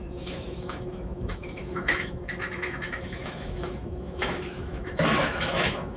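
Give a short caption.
An egg cracked against a stainless steel mixing bowl.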